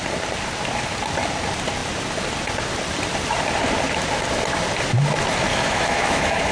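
Amplified underwater audio from a GoPro Hero 3 in its housing: a faint steady hiss with scattered sharp clicks. About five seconds in comes a brief low hum, the loudest sound, and the hiss grows slightly fuller after it.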